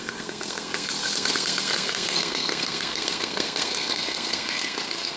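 Small engine of a radio-controlled scale warbird model running at low throttle as it rolls across the grass after landing. It is faint, growing louder about a second in and easing off toward the end.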